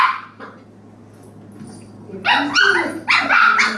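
Puppy barking: one sharp bark at the start, then, from about halfway in, a quick run of short barks at about three a second.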